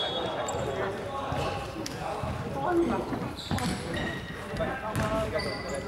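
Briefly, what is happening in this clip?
A basketball bouncing on a wooden gym floor, with voices echoing around a large hall.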